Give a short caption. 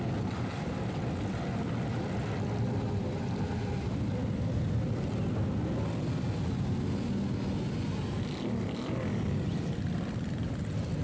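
Dozens of motorcycles riding past slowly in a dense column, many engines running at once in a continuous din. Here and there one bike's engine note rises and falls as it passes or revs.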